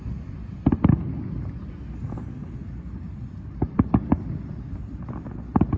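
Fireworks going off: three clusters of sharp bangs, about half a second in, around four seconds in and near the end, over a steady low background noise.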